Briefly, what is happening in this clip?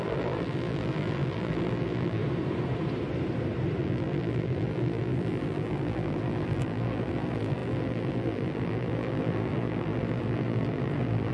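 Automatic drive-thru car wash heard from inside the car: a steady, loud rush of water and foam being sprayed over the windshield and body.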